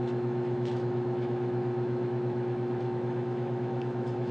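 Hamilton Beach microwave oven running on a 30-second heat: a steady, even hum.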